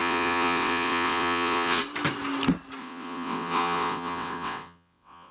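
Countertop blender motor running at full speed with the lid off, then two sharp cracks about two seconds in as a phone dropped into the jug is struck by the spinning blades. The motor falls in pitch and winds down shortly after. Brief gasps near the end.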